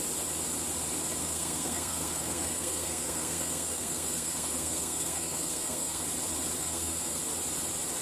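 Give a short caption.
Baker portable band sawmill running steadily while milling a cedar log, a constant mechanical drone with a low engine hum and a high hiss.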